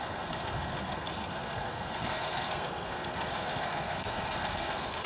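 Caterpillar D8 dozer's diesel engine running steadily as it pulls a tow strap tight. Then, near the end, a single sharp loud bang with a brief rattle as the truck's frame-fastened hitch receiver tears apart at about 21,000 pounds of pull.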